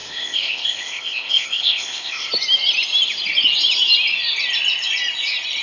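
Dawn chorus of many small birds chirping and singing over one another. The chorus grows louder toward the middle.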